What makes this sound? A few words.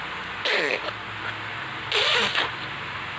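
human voice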